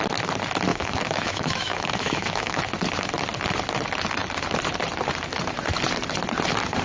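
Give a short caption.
Steady rain falling, a dense spread of small drop impacts close by.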